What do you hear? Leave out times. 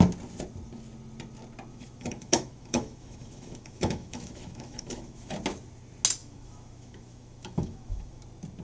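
A small precision screwdriver clicking and scraping in the screws of an RC boat's plastic hull as they are backed out, with the screws and fingers tapping on the hull.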